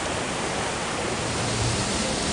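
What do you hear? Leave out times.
Waterfall plunging into a pool: a steady rush of falling and churning water.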